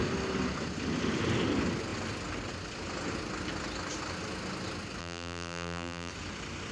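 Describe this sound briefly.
Boom truck's diesel engine running steadily, powering the truck-mounted crane as it hoists a water tank by one end.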